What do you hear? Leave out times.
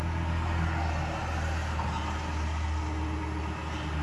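A steady low motor hum, like an idling engine, with a faint even hiss over it.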